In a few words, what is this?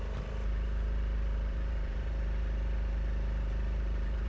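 motor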